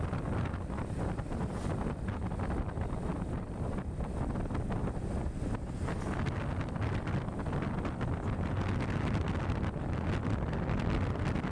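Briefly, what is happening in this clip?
Heavy wind buffeting the microphone of a vehicle moving along a road. The vehicle's running noise stays low underneath, steady with no breaks.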